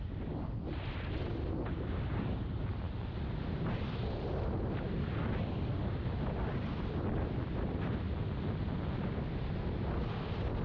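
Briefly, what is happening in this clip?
Strong wind buffeting the camera's microphone during a fast downhill run over snow: a loud, steady rumble and hiss with a few faint knocks.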